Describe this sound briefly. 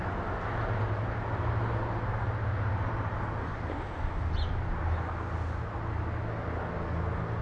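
A steady low motor hum over even background noise, with a few faint clicks.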